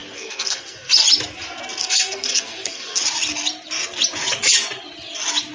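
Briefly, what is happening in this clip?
Lovebird chicks begging while being syringe-fed.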